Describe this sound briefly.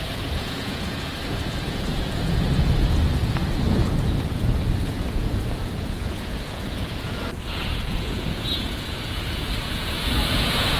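Traffic driving past on a rain-soaked road: the hiss of tyres through the water swells and fades as each vehicle passes, three big passes standing out, over a steady low engine rumble and falling rain.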